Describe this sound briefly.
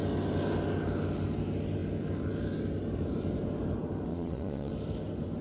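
Cigarette-style offshore powerboats running flat out across the water, their engines a steady, deep drone.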